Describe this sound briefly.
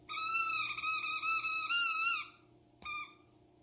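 A puppy chewing a blue rubber football-shaped squeaky toy, making it squeak in quick runs of short, high squeaks.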